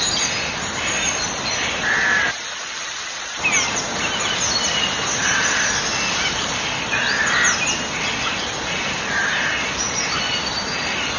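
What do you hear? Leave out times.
Birds calling and chirping over a steady outdoor hiss.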